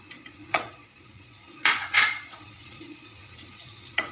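A metal spoon knocking and scraping against a non-stick frying pan, about five short separate strokes, as lumps of butter are pushed around while they melt.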